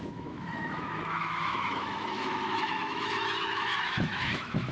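A drift car's engine running hard under throttle while its tyres squeal in a long sideways slide. Two loud thumps come near the end, about half a second apart.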